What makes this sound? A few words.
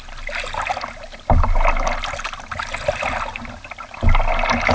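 kayak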